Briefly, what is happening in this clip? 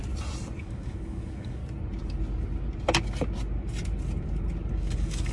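Steady low hum inside a car with the engine running. A few light clicks and rustles from handling a drink cup and food come over it.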